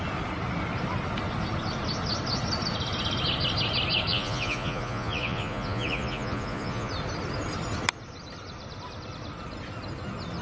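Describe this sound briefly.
Birds chirping over a steady distant rumble from a slow-moving Class 47 diesel locomotive.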